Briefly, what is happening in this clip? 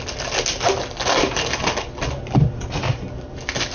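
Crinkling and rustling of a trading-card pack's wrapper as it is handled and opened.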